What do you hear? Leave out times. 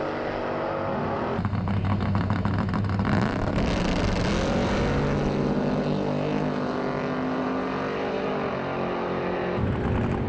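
Loud drag race car engines revving and launching hard, one run after another, each sweeping steeply up in pitch and dropping back.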